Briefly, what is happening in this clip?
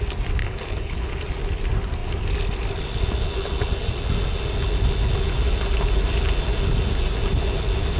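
Wind rushing over the microphone as a bicycle rolls along a wet gravel road, with the tyres crunching on the stones and scattered sharp clicks of grit.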